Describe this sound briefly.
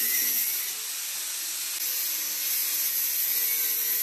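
Electric angle grinder cutting into an old kitchen shelf.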